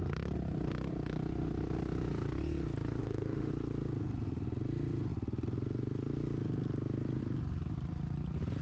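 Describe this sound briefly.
Honda CRF 250F trail bike's single-cylinder four-stroke engine running under way on a dirt trail, its note rising and falling with the throttle.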